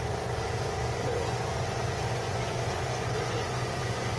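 A boat's engine running steadily: a low, evenly pulsing hum with a steady higher drone over it.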